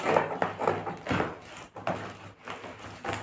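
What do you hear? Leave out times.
Corrugated cardboard packaging and packing tape being cut with a knife and torn open by hand.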